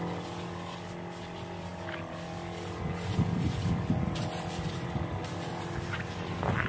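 Motorized knapsack sprayer's pump running with a steady hum while spraying, with a rougher low rumble for about a second midway.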